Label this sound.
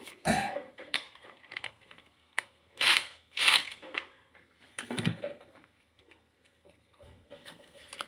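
drill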